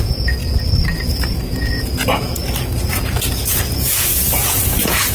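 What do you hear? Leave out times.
Rice-straw fire burning and crackling.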